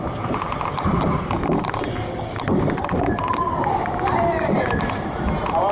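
Roller coaster train of an Intamin hydraulic-launch coaster rolling slowly, with scattered clicks and knocks from the cars and track. A voice is heard in the background about halfway through.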